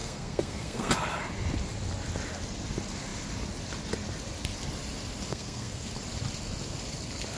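Wind rumbling on a handheld phone's microphone while walking outdoors, with faint footstep clicks on pavement. A brief vocal sound comes about a second in.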